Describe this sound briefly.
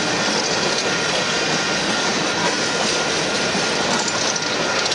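Coal train's steel cars rolling past on the rails: a steady, loud rumble and clatter of wheels on track.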